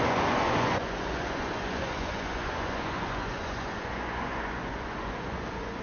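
City street traffic noise, an even road-noise hiss with no distinct events. It drops abruptly to a quieter level about half a second in.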